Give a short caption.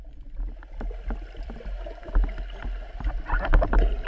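Muffled water rushing and low rumble picked up by an underwater action camera as a spearfisher swims, swelling and fading, with scattered sharp knocks and clicks.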